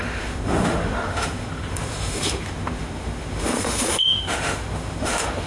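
Noodles being slurped and eaten close to the microphone, with a louder slurp about three and a half seconds in that ends in a short high squeak, then a few sharp clicks of a metal fork against a glass bowl near the end.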